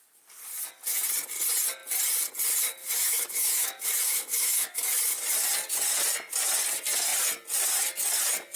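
A four-foot one-man crosscut saw cutting through a birch log by hand, in steady back-and-forth strokes at nearly two a second. The strokes start about half a second in and stop near the end.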